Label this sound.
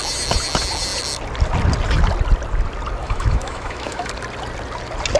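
river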